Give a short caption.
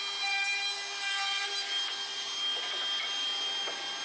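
DeWalt 20V cordless router with a 3/16-inch roundover bit running at a steady high whine while rounding over the edges of pine slats.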